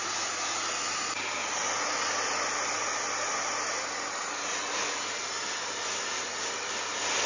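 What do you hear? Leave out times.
Electric blow dryer running steadily, a constant whooshing rush of air over a motor hum, drying a freshly bathed dog's wet coat.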